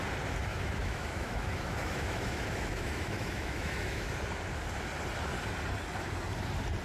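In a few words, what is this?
ocean waves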